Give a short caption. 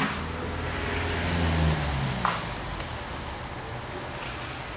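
Clicks from a Land Rover Discovery's rear seat and headrest being handled.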